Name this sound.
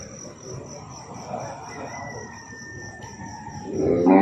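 cattle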